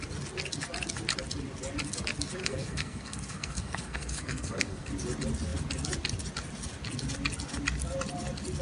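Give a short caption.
Cat biting and chewing a slice of raw cucumber: a rapid, irregular run of small crisp crunching clicks.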